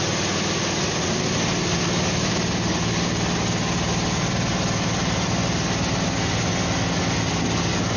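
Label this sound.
truck engine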